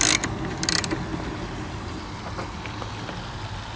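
Ratchet wrench with a 14 mm socket clicking in two short runs, right at the start and about a second in, as it tightens a pedal crank nut.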